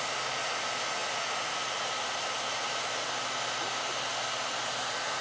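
Handheld hair dryer running steadily at full blast on its coldest setting: a constant rush of air with a faint steady high whine.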